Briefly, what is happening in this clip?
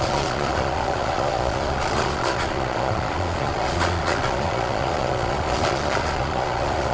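Passenger train running at speed, heard from on board: a steady rumble of the wheels on the track with rail-joint clicks.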